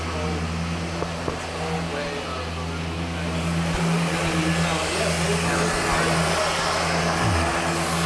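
Electric dual-action car polisher running with a steady motor hum, its pitch sagging briefly near the end as it is loaded against the paint.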